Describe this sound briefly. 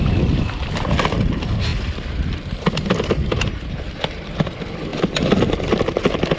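Polygon Bend R2 gravel bike rolling over a rough dirt footpath: a continuous rattle and clatter of tyres and frame over the bumps, with many sharp knocks, over a low wind rumble on the camera's microphone.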